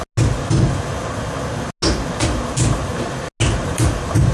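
Hammer blows on a lump of clay, drawing it out square: about eight dull knocks in uneven groups of two and three.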